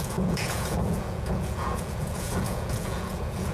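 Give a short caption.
Light bare-knuckle sparring and clinch work on foam mats: irregular, sharp slaps and thuds of strikes, hand-fighting and bare feet on the mats, with the fighters' breathing.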